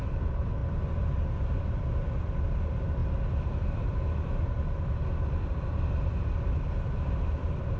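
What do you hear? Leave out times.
A Volvo semi-truck cruising at highway speed, heard from inside the cab: a steady low rumble of engine and road noise with a faint steady whine above it.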